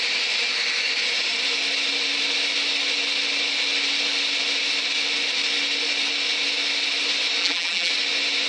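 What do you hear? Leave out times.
Countertop blender running steadily, blending soaked almonds and water into almond milk.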